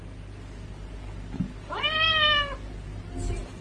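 One short recorded cat meow from an Amazon Echo Dot smart speaker about two seconds in, rising a little then falling away.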